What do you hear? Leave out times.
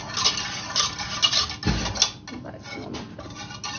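Wire balloon whisk stirring thinned strained yogurt in a stainless-steel pot, its wires scraping and clicking against the pot in an irregular rhythm, with sharper clinks now and then.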